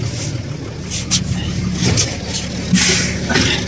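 New Holland T7040 tractor's six-cylinder diesel idling steadily, with a few knocks and rustles as someone climbs into the cab, the loudest a sharp knock about three seconds in.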